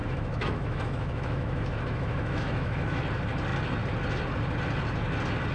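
Semi truck's diesel engine idling steadily, a low even drone, with a few faint clicks from the trailer's landing-gear crank being wound up.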